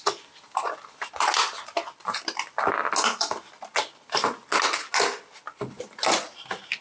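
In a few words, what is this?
board cutting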